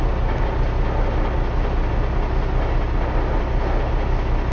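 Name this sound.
tugboat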